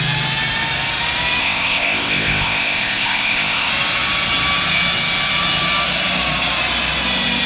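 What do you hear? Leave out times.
A motor running steadily with a high whine whose pitch drifts slightly up and down.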